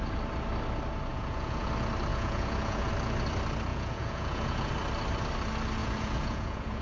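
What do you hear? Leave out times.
Rear-mounted diesel engine of an Ashok Leyland BS-6 low-floor city bus idling steadily: a deep hum under an even mechanical rush, with a few steady tones held throughout.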